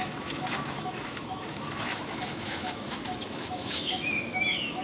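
Macaques scuffling on dry leaf litter: scattered rustles and scuffs as they wrestle. From about four seconds in come a few short, high squeals that fall in pitch, from the baby macaque being pinned.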